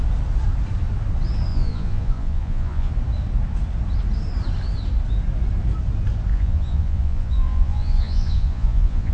pond, Ryōan-ji garden, Kyoto - kaki
gardens sonority
wind in trees, birds, steps, gravel path